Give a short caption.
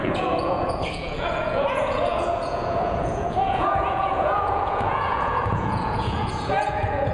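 Gym sound during a basketball game: a basketball bouncing on the hardwood floor and players' and spectators' voices echoing in the hall.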